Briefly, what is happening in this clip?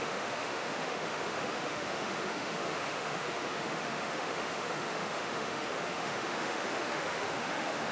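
Steady rush of a shallow rocky stream.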